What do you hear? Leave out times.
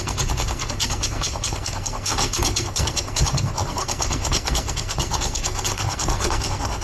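Rapid, repeated scratching strokes scraping the silver coating off an Irish National Lottery scratch card.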